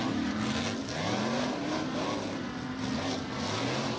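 Tough-truck race engines revving hard on a dirt track, their pitch climbing and dropping over and over as the throttle is worked through the course.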